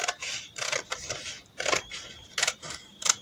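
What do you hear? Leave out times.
Scissors snipping through a sheet of coloured paper, a series of short, uneven cuts.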